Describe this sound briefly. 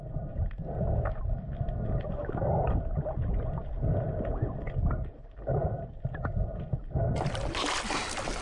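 Muffled underwater sound through an action camera's waterproof housing: a low rumble of water with scattered knocks as the diver handles the speared white seabass.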